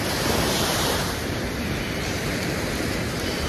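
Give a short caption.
Surf breaking and washing on a sandy beach, a steady rushing wash that swells a few times, with wind buffeting the microphone as a low rumble.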